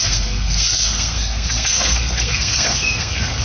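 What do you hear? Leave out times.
Birds calling outdoors.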